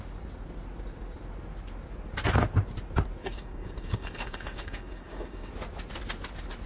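Things being handled on a workbench: a quick cluster of sharp knocks about two seconds in, one more knock just after, then a run of light clicks and taps.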